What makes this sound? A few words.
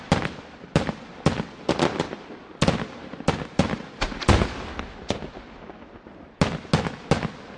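fireworks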